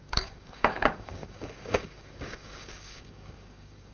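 A metal spoon knocking and clinking against a small saucepan four or five times in the first two seconds as white sauce is spooned out, followed by a faint soft hiss.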